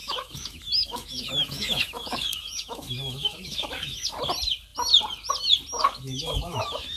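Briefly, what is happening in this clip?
A flock of hens and chicks feeding: a constant chorus of many chicks peeping high and fast, over the hens' lower clucking.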